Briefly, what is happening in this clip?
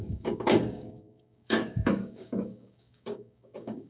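Irregular knocks, taps and scrapes of a hand working inside a gas furnace's sheet-metal burner compartment, fingers starting the screw that holds a replacement flame sensor in place and brushing the wiring.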